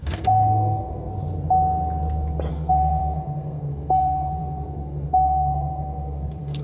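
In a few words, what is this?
truck engine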